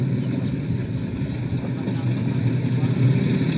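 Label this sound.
truck engine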